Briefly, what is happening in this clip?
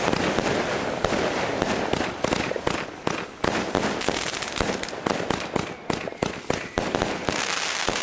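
Pyroland Proud and Loud fireworks battery firing.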